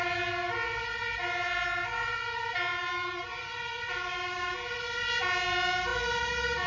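Two-tone emergency-vehicle siren switching between a low and a high note about every half second, over a low rumble.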